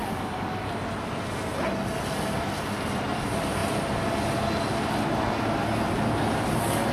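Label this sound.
RC boat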